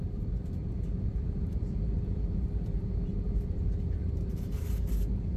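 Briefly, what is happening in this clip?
Cabin noise of a jet airliner rolling on the ground after landing: a steady low rumble from the engines and wheels.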